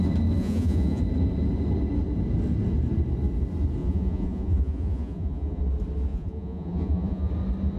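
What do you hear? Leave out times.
A32 tram heard from inside the car, pulling away and gathering speed.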